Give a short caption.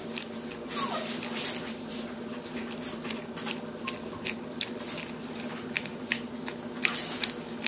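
A dog licking peanut butter off a sheet of paper: wet licks and smacking clicks come in irregular runs throughout.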